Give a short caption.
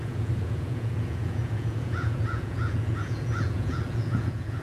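A distant diesel freight locomotive running steadily, a low rumble throughout.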